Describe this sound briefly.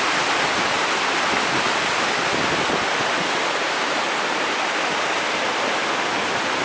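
Waterfall.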